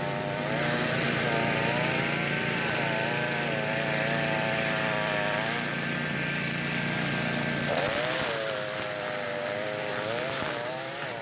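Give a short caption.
Gas string trimmer running while cutting tall grass.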